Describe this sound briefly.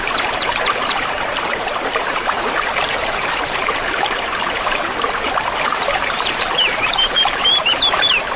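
Steady trickle of running water with birds giving short high chirps over it, in clusters now and then.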